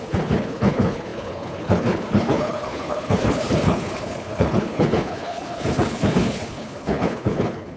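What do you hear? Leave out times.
Tokyo Metro 05 series electric train pulling out and accelerating. Its wheels clack over the rail joints in groups that come quicker and quicker, while the traction motors' whine rises steadily in pitch.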